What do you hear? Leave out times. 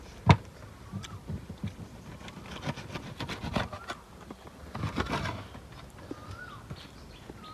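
Close-up food-handling sounds.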